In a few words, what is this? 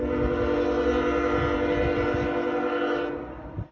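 freight train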